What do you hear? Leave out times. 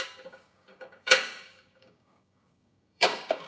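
Hand wrench ratcheting and clicking as the base-plate bracket bolts are torqued down.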